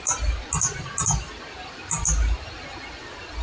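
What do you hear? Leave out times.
Computer mouse button clicks, about seven at irregular intervals, each a quick press-and-release double click, as the shadow settings are adjusted.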